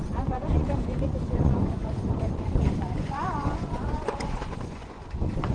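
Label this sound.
wind noise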